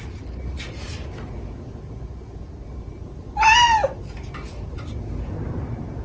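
A young cat meows once, a short call about three and a half seconds in that rises a little and then drops, calling for attention.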